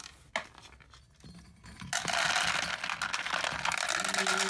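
Dry dog kibble poured from a scoop into a food bowl, the hard pellets rattling and clinking against it for about three seconds, after a couple of light clicks at the start. Near the end a dog whines briefly in a steady tone.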